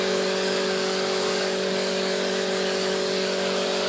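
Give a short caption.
Pressure washer running steadily: a constant motor hum under the hiss of the water spray.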